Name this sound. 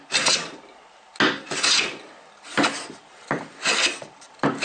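hand plane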